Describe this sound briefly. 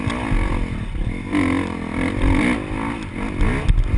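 KTM dirt bike engine under way off-road, revving up and backing off over and over as the rider accelerates and eases between sections of trail. Wind noise and scattered clatter and knocks run through it.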